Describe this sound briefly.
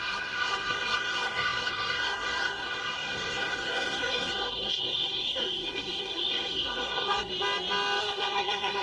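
Many car horns honking at once in long, overlapping held blasts that keep changing, the celebration honking of a car parade.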